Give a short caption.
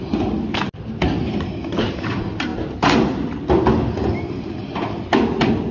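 Skateboard wheels rolling and rumbling on a mini half-pipe, with repeated clacks and thumps of the board.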